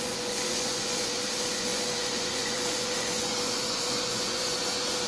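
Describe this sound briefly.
A hand-held power tool runs steadily at high speed, driving a small dry diamond core bit that grinds into thin 3.5 mm Kerlite porcelain tile. A steady whine sits over an even grinding hiss, without a break.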